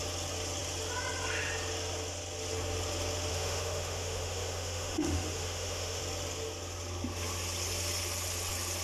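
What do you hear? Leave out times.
Chicken and potato curry sizzling and bubbling in a wok over a steady low hum.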